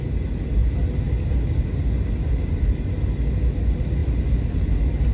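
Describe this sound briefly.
Cabin sound of a Boeing 737-800 taxiing: a steady low rumble from its idling CFM56-7B engines and its landing gear rolling over the taxiway.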